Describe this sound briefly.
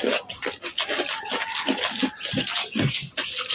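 Close-up eating of panta bhat, rice soaked in water: fingers squelching through the wet rice and mouths chewing and smacking, heard as a quick, irregular run of small wet clicks.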